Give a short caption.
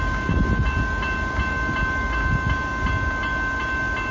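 Railway level-crossing warning bells ringing continuously while the boom gates are down, a steady high ringing tone.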